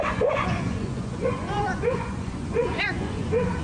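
A dog barking in short, high yips, about eight in four seconds, the loudest and highest about three seconds in.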